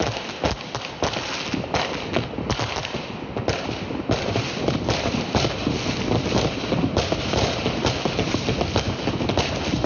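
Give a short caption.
Many fireworks and firecrackers going off at once: a dense, continuous barrage of bangs and crackles with no pause.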